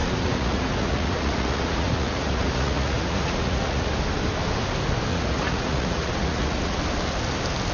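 Steady rushing of a creek running over the rock ledges of a narrow gorge, an even hiss with no breaks.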